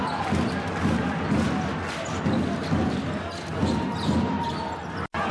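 A basketball being bounced on a hardwood court, with repeated bounces roughly every half second, over steady arena crowd noise.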